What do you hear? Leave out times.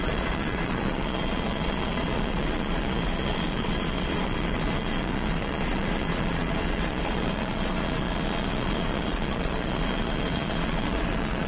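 Steady aircraft cabin noise in flight: engine and airflow noise heard from inside the cabin, with a constant hum and no change in level.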